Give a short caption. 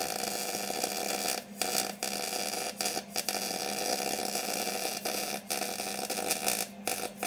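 MIG welder arc crackling steadily as a bead is laid around a seized wheel bearing race inside a truck hub, so that it shrinks and comes loose.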